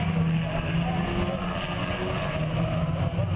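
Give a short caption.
Several banger racing cars' engines running as they race around the oval, with cars passing close by.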